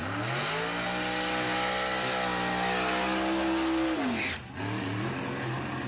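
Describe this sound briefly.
Drag car's engine revving up and held at high revs during a burnout, with the spinning rear tyres adding a loud hiss.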